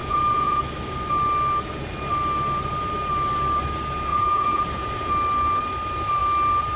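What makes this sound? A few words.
tow truck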